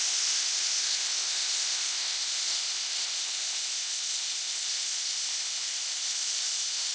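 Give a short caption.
Plasma cutter on a circle-cutting attachment cutting 304 stainless steel sheet: a loud, steady hiss while the arc is running.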